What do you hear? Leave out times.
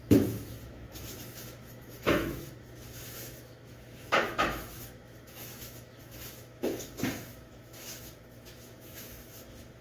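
Long-handled broom sweeping dust off a tiled floor: about six sharp, brushing strokes against the tiles, some in quick pairs.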